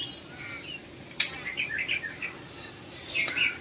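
Small birds chirping and calling in short, high notes throughout, with one short sharp noise about a second in.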